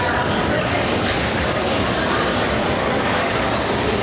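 Steady shopping-mall ambience heard while riding an escalator: an even rushing drone with background voices mixed in.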